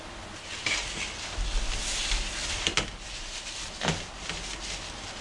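A metal ladle clinking and scraping against enamel bowls as sauce is spooned over gnocchi, with four sharp clinks and some handling noise.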